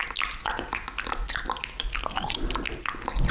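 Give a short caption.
Close-miked wet tongue and mouth sounds: dense, irregular clicks and smacks.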